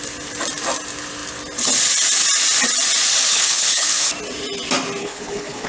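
Wheat rava dosa frying in a non-stick appam pan as it is turned with a steel spatula: a few clicks and scrapes of the spatula on the pan, then a much louder sizzle about one and a half seconds in as the raw side meets the hot pan, which cuts off suddenly about four seconds in. Quieter sizzling and spatula taps follow.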